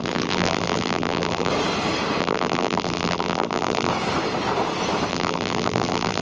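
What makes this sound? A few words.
freight train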